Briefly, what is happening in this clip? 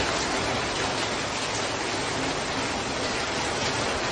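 Heavy rain pouring down, a steady, even hiss that neither builds nor fades.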